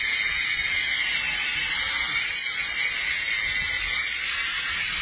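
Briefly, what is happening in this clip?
Angle grinder's cutting disc grinding through thin sheet metal stuck around a dog's muzzle.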